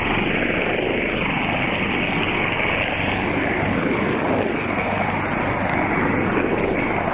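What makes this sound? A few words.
helicopter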